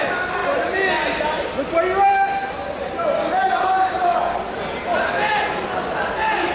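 Several people shouting and calling out over one another, the words indistinct, in a large gym hall.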